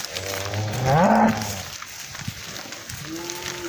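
Black Angus cattle mooing. One long call starts low, rises in pitch and is at its loudest about one and a half seconds in. A fainter, higher, shorter moo follows near the end.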